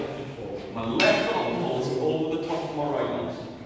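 Speech: a man talking in a large hall.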